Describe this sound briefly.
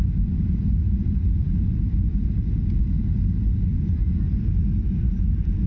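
Steady low rumble inside a jet airliner's cabin on final approach to land: engine and airflow noise, unchanging throughout.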